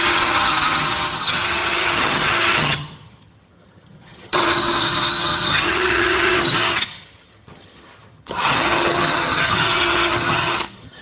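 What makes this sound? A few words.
drill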